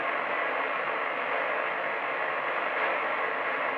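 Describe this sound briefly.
Medium-wave AM radio receiver giving only steady hiss and static, cut off above about 4 kHz, with no programme audible.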